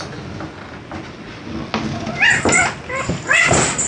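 Cat meowing twice, each call about half a second long and about a second apart.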